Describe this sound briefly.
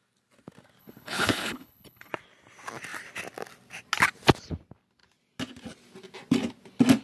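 Irregular knocks, thuds and rustling of things being handled, some sharp clicks among them, with short pauses; no motor is running.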